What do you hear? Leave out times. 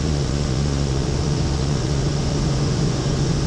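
Helicopter in cruising flight heard from inside the cabin: steady engine and main-rotor noise with a constant low hum that does not change.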